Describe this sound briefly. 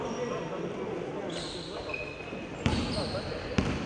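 Indistinct voices talking in a large, echoing room, with frequent knocks and clatter scattered throughout.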